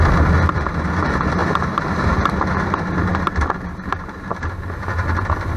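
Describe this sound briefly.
Small family roller coaster train running along its steel track, a loud, steady low rumble with rattling from the wheels and cars.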